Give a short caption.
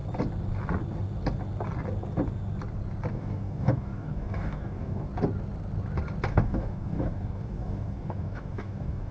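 Goodyear 2-ton hydraulic trolley jack being worked by its handle to lift a car.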